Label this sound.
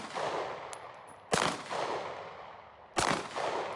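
pistol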